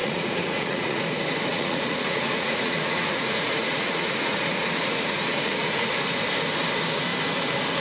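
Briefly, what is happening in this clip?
EA-18G Growler's twin General Electric F414 turbofan engines running at low taxi power.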